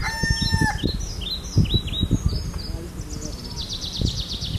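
A rooster crowing, its held call dropping off about a second in. It is followed by small birds chirping in short falling notes and a fast high trill near the end. Scattered low thuds sound underneath.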